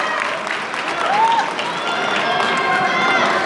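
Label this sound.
crowd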